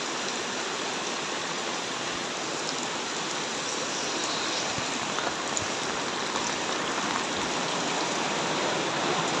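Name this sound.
floodwater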